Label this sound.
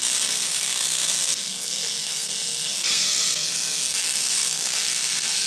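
welding arc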